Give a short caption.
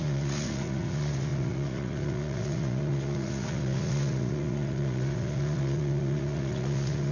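Small fishing boat's engine running steadily under way, a constant drone that holds one pitch, over the wash and splash of water along the hull.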